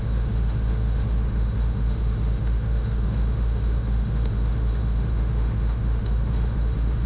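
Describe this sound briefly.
Cessna 310's twin piston engines running steadily at low power on the ground, a constant low drone.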